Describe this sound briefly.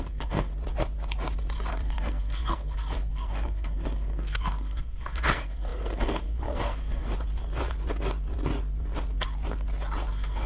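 Frosted yellow ice being bitten and chewed: a dense, irregular run of sharp cracks and crunches.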